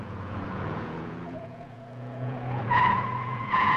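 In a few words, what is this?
car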